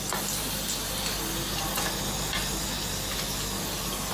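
A few faint light clicks, then near the end one sharp, loud clack as a slotted spatula is set down in an empty frying pan.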